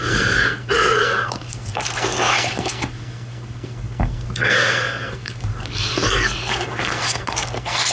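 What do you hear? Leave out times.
A spoon clicking and scraping in a Blizzard cup while soft ice cream is eaten fast, with chewing and heavy breaths between mouthfuls. A steady low hum runs underneath.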